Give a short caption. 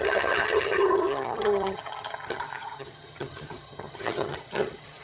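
Keurig single-serve coffee maker brewing into a mug.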